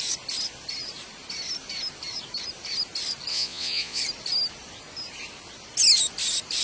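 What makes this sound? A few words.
bird chicks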